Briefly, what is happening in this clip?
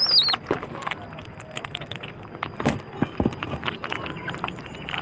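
Otter pup chewing raw fish.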